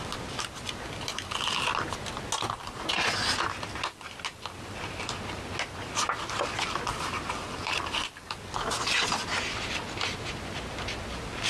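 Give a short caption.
Paper and cardstock handled at close range: short rustles, scrapes and taps as accordion-folded paper is creased and pressed flat by hand, with a few sharp clicks.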